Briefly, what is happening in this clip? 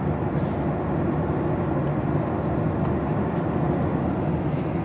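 Airliner cabin noise in cruise flight: a steady, even rush of engine and airflow noise, deepest and strongest in the low range, heard from inside the cabin.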